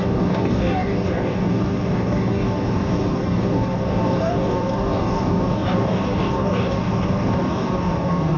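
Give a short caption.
Cabin sound of a 2003 New Flyer DE40LF diesel-electric hybrid bus (Cummins ISB diesel with Allison EP40 hybrid drive) cruising at freeway speed. It is a steady drone with a constant whine above it and light rattles.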